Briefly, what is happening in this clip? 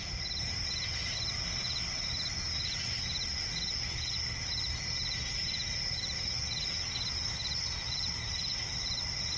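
Crickets chirping in a night-time swamp ambience.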